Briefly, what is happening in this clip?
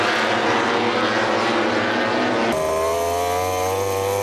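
MotoGP race bikes, Ducati V4s and a Yamaha, screaming at racing speed, their engine notes rising and falling as they pass.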